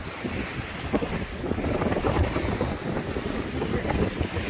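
Wind buffeting the microphone on an open shoreline, a rough, low rumble, with reservoir water lapping on the rocks beneath it. One sharper bump comes about halfway through.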